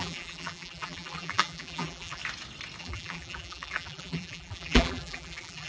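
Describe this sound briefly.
Bacon frying in a pan, a steady sizzle full of small crackles.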